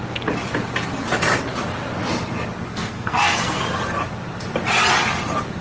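A knife scraping across a wooden cutting board as cut ribs are pushed off onto a plate, three short scrapes among light knocks and clicks of handling.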